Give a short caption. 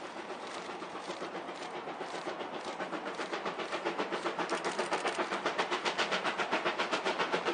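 Steam locomotive approaching, its exhaust chuffing in an even rhythm that grows louder and quicker.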